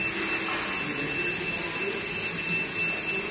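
Steady mechanical hiss with a constant thin high whine. The mix fits workshop machinery such as fans or ventilation, and faint voices can be heard under it.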